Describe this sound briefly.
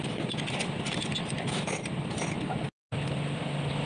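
Scattered metallic clicks and clinks of hand tools and engine parts being handled during a diesel engine rebuild, over a steady low hum.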